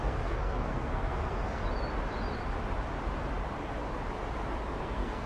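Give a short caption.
Jet airliner's engines running loud.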